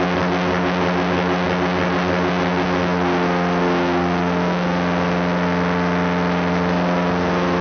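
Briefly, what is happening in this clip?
A small plane's engine and propeller running steadily during the takeoff roll and climb-out, heard from inside the cabin as a loud, even drone with one strong low tone and its overtones.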